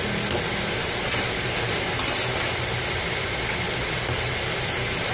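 Steady background hiss with a few light, brief taps scattered through it.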